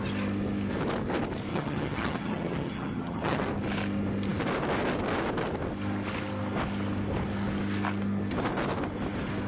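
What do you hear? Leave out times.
Small fishing boat's engine running under way, a steady hum under wind buffeting the microphone and water rushing past the hull.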